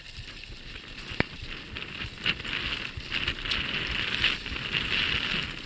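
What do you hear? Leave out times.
Mountain bike riding over a rutted dirt track: knobby tyres crunching on dry dirt, and the bike's parts rattling steadily over the bumps.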